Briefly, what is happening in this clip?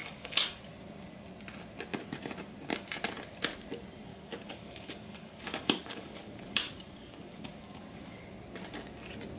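Kitchen shears snipping butcher's twine on a roasted pork shoulder.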